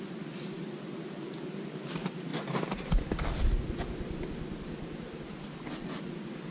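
Scraping, crunching and clicking contact noises from a GoPro camera strapped to a reindeer as the reindeer lowers its head into the snow. The noises cluster in the middle, with a dull thump about three seconds in, over a steady muffled hum.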